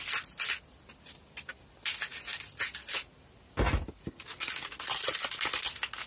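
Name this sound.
pack wrapper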